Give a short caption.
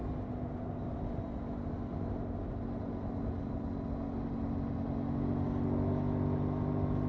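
Aprilia Tuono 660's parallel-twin engine pulling the bike at road speed.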